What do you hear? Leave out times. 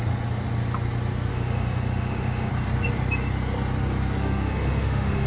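A vehicle engine running steadily with a low hum.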